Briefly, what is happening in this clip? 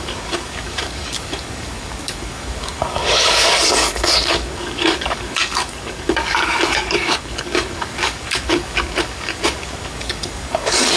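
Close-miked eating of cold acorn-jelly rice in broth (dotori mukbap) with kimchi and vegetables: wet chewing and crunching, with small clicks of a spoon or chopsticks against the bowl.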